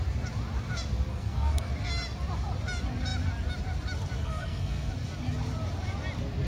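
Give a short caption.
Geese honking over and over, over a steady low rumble.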